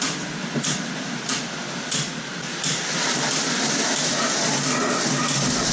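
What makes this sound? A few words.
fertilizer injector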